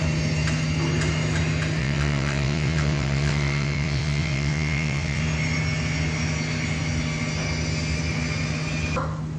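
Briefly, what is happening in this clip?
Steady low mechanical hum of a running machine.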